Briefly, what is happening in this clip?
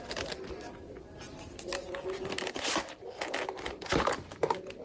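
Cardboard product box being handled and opened by hand: rustling and scraping of cardboard and packaging, broken by several sharp clicks and taps.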